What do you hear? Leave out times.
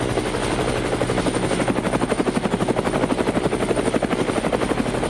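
Helicopter in flight: fast, steady rotor-blade chop over a continuous engine hum, with a thin high whine throughout.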